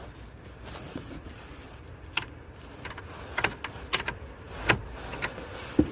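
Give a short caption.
Irregular clicks and light metallic clinks of a 10 mm wrench working the 12-volt battery's terminal clamp as the battery is disconnected.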